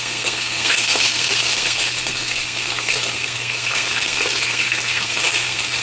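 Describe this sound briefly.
Steady crackling hiss with scattered clicks, over a faint steady low hum.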